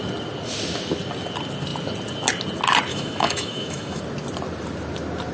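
German Shepherd biting and chewing raw chicken feet, with a few sharp bone crunches about two and a half seconds in.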